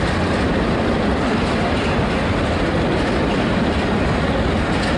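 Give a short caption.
Freight train of grain hopper wagons rolling past close by: a steady, loud noise of steel wheels on the rails, with faint clicks over the rail joints.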